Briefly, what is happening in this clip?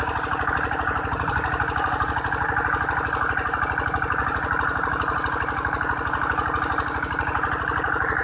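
Two-wheel hand tractor's single-cylinder diesel engine running steadily under load while ploughing a flooded rice paddy.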